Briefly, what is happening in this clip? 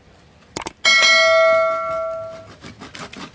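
Hand saw blade on a thin tamarind bonsai stem: a couple of light clicks.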